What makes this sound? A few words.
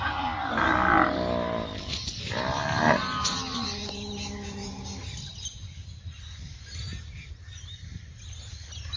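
cattle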